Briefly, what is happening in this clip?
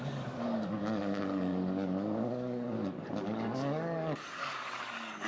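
Škoda Fabia R5 rally car's turbocharged four-cylinder engine driven hard, the revs climbing and dropping again and again through gear changes and corners.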